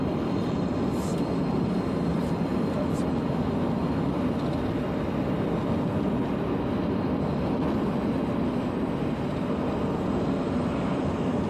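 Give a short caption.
Steady engine and tyre noise of a car driving along a road, heard from inside the cabin.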